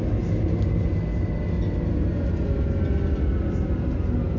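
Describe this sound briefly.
Scania K280UB city bus heard from inside the cabin while under way: its rear-mounted diesel engine and drivetrain running with a steady low rumble, overlaid by faint whining tones that fall and rise in pitch a few times as the bus slows and picks up speed.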